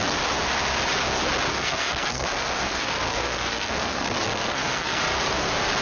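Loud, steady rushing noise with no clear tones, and a brief crackle about two and a half seconds in.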